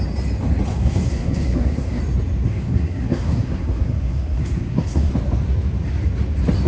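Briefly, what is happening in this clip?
Norfolk Southern freight train rolling past: steel wheels clicking steadily over the rail joints under a continuous low rumble, with a few short wheel squeals.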